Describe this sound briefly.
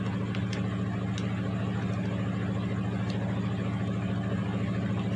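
A steady low hum runs under a few small clicks from handling tools and the circuit board.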